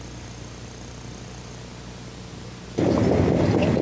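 Low hiss and hum of an old videotape soundtrack with a faint high whine that stops a couple of seconds in; about three seconds in, louder background noise cuts in suddenly.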